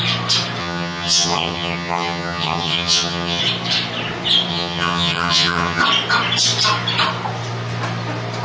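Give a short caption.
Flock of Australorp chickens squawking and clucking, mixed with many short, sharp, high chirps from budgerigars, over a steady low hum.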